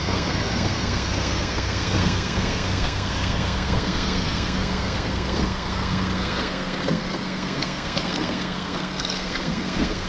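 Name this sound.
boat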